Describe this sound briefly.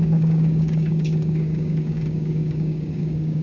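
Airliner cabin noise after landing: a steady low rumble from the engines and the aircraft rolling on the ground, getting somewhat louder.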